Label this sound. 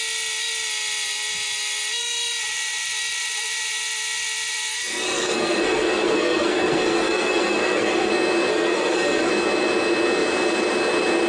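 bench grinder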